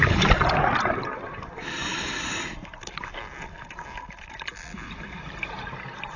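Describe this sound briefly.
Scuba diver breathing through a regulator underwater.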